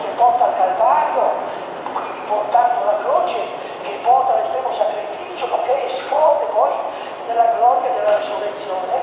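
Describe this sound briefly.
Old copper magnet wire being pulled out of an electric motor's stator slots by hand: a steady run of short squeaks and scrapes as the wire drags through the slots, with light clicks and ticks as strands snap free and spring about.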